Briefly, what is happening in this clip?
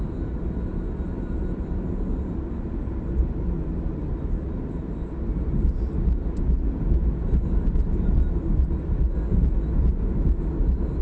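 Tyre and engine noise of a car cruising on a highway, heard from inside the cabin.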